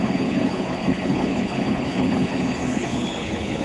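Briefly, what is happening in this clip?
A three-colour 650 film printing machine with double drying ovens running: a steady mechanical drone with several sustained hums and whines as the printed film web runs through the rollers.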